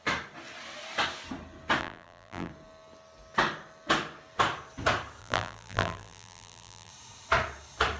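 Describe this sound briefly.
Construction hammering: irregular sharp knocks, some ringing briefly.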